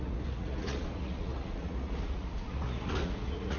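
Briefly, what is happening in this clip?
Metro station concourse ambience: a steady low rumble with a few sharp, irregular clicks of footsteps on the hard tiled floor.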